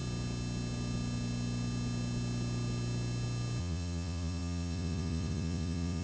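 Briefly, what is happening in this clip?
Steady low electrical hum with a faint hiss, unchanging throughout; no other sound.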